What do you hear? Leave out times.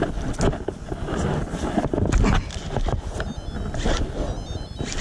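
A dense, irregular run of knocks and clicks over a steady wash of noise.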